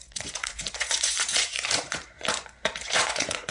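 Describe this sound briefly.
The foil wrapper of a trading-card pack crinkling as it is torn and pulled open by hand.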